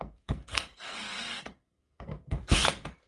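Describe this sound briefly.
Cordless drill/driver working a screw into the wooden mounting board. It runs in short bursts.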